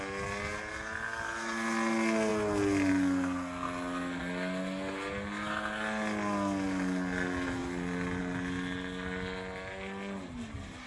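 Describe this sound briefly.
Piped ZDZ 90 two-stroke gasoline engine turning a 28×9.5 propeller on a large model aerobatic plane in flight, its note bending up and down as it manoeuvres.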